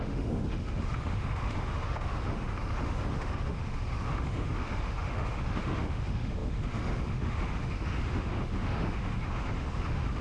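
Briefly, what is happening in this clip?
Transition Spire 29er enduro mountain bike descending a dirt trail at speed: tyres on loose ground and the bike rattling and knocking over rough terrain, with wind buffeting the action camera's microphone.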